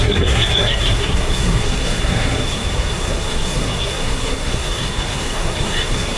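Wind noise on the microphone, a low uneven rush that eases off slightly, with a brief high chirp about half a second in.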